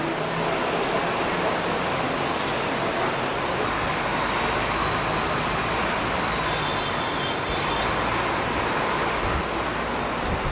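Steady noise of city street traffic, cars and buses going by, with a brief low rumble near the end.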